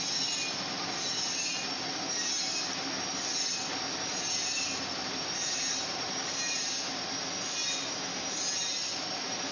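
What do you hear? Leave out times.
Milling machine's end mill cutting a helical flight into a white plastic rod for a feed screw.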